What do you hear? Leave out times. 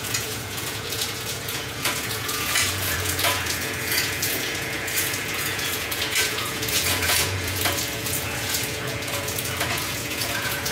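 Rats scrambling over and into a wire-mesh cage trap: faint, irregular scratching and clicking of claws on the wire and wood.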